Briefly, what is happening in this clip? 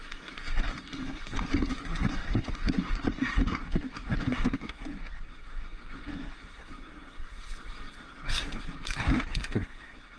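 Rustling and knocking movement noise on a paintball player's helmet camera as the player moves about the field.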